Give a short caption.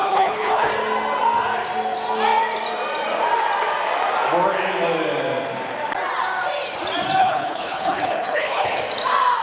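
Basketball being dribbled on a hardwood gym floor, with many voices of players and spectators echoing in the hall.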